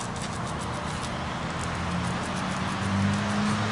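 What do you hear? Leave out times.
American red squirrel gnawing at a nut: a fast run of small clicks and scrapes from its teeth on the shell, with a low steady hum underneath.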